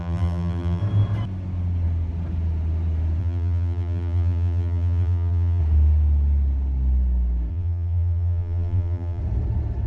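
A car's engine and road noise heard from inside the cabin as a steady low drone. The pitch falls between about five and a half and seven and a half seconds in as the car slows.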